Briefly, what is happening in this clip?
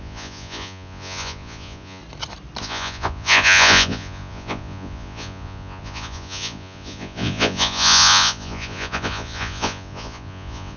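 Stiff glitter cardstock invitation covers being handled: card rustling and scraping against card and the tabletop, with small clicks, in scattered bursts.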